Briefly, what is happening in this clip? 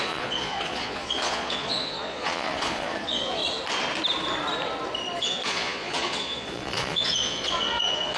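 Badminton doubles rally on a wooden gym floor: rackets striking the shuttlecock again and again with sharp clicks, and sneakers squeaking in short high chirps as the players move, over a murmur of voices in the hall.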